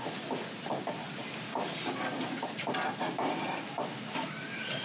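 A chef's knife and a slotted metal spatula tapping and scraping on a plastic cutting board while a quesadilla is cut into wedges and lifted, heard as irregular clicks and knocks, the loudest a little past the middle.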